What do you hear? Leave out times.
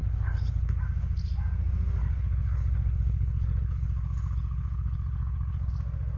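Steady low rumble of wind buffeting a small action camera's microphone outdoors.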